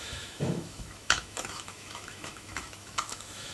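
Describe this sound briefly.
Puppy gnawing a hard churpi cheese dog chew and a pig's ear: scattered, irregular clicks and knocks of teeth and chew.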